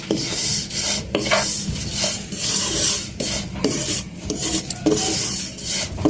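Wooden spatula scraping and stirring dry vermicelli as it roasts in a little ghee in a non-stick kadai, a rasping stroke about twice a second.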